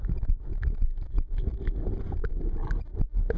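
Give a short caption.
Microphone plunged underwater: a steady hiss.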